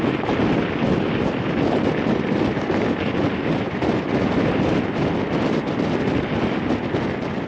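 Wind buffeting the microphone of a Harley-Davidson Fat Boy cruising at highway speed, over a steady rush of engine and road noise.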